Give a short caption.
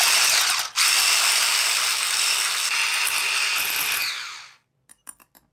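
Electric hand mixer with twin wire beaters whipping cream and sugar in a glass bowl toward stiff peaks.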